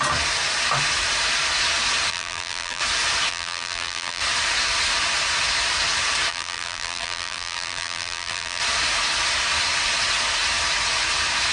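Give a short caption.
Bacon and mini sausages frying with a steady sizzle. A few short sharp clicks sound over it.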